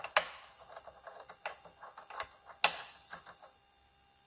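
Quick, irregular light metallic clicks and taps as short M8 bolts are fitted and started into the cable lugs on the inverter's terminal pads. The clicks stop about three and a half seconds in.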